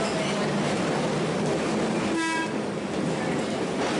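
A vintage streetcar running along its track, heard from inside the wooden car as a steady rumble of wheels on rail. About halfway through comes a short pitched toot.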